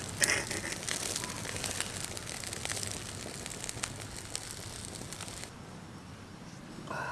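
Wood-and-charcoal fire crackling and popping under a whole chicken roasting on a bamboo skewer, a steady hiss full of small snaps that stops abruptly about five and a half seconds in. A short pitched call comes near the end.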